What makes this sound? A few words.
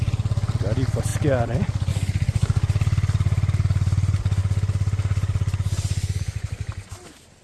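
motorcycle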